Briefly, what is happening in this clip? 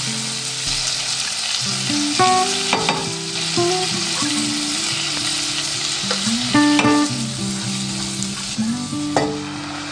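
Pointed gourd (parwal) and tomato pieces sizzling in oil in a stainless steel pressure cooker as a wooden spatula stirs them, with a steady hiss and occasional knocks of the spatula against the pot.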